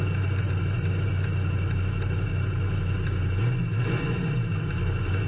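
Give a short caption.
Small-block Chevy V8 of a mud-drag race truck idling, heard from inside the cab, its low rumble loping unevenly.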